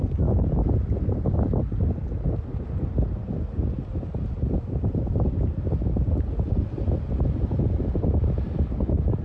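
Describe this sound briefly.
Wind buffeting the microphone in irregular gusts, a rough low rumble that rises and falls.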